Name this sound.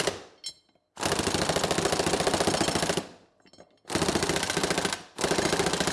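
impact wrench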